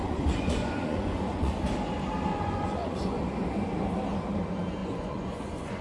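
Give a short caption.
Street tram running past close by on its rails: a steady low rumble with scattered clicks and a faint high whine at times. Passers-by talk.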